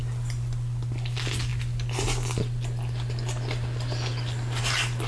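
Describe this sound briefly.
Close-miked chewing and mouth sounds of someone eating donair wraps, with scattered crisp clicks and crackles as food is picked out of the wrappings, over a steady low hum.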